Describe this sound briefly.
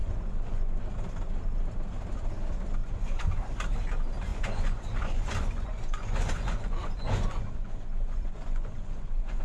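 Mitsubishi Fuso 220 PS truck's diesel engine running steadily under way, heard from inside the cab, with frequent short rattles and knocks over it.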